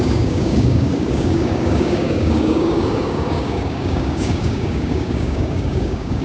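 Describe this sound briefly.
CPTM 2100-series electric multiple unit pulling out and passing close by, a heavy steady rumble of wheels on rail with scattered knocks as the cars go past.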